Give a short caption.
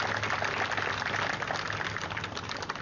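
Crowd applauding, many hands clapping at once.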